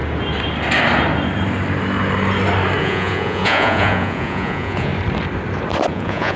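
Vehicle engine idling with a steady low hum as a car is loaded up a car-carrier truck's ramp. Two short rushing swells come about one and three and a half seconds in, and a sharp double knock, the loudest sound, comes near the end.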